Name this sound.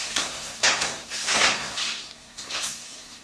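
plastic bag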